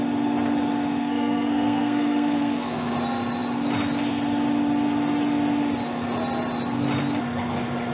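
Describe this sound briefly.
Mechanical whirring and humming of an automated car-parking garage lift.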